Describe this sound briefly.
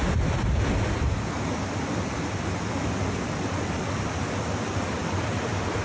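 Steady rushing noise.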